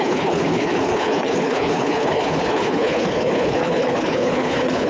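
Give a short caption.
Nagoya subway Tsurumai Line train running, a loud steady rumble with the electric motor's whine.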